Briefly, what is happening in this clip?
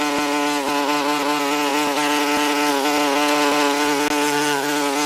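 A wasp's wing buzz, close and steady, with a slightly wavering pitch.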